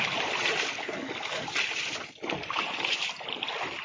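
Sea water sloshing against the hull of a small wooden boat, with wind buffeting the microphone.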